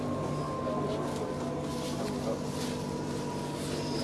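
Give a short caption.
Steady hum and running rumble inside a moving electric suburban train carriage.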